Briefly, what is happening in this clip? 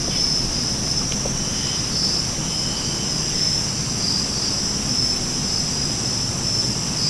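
Evening insect chorus in hardwood bottomland woods: a steady, high-pitched trilling that never lets up, with a couple of faint ticks.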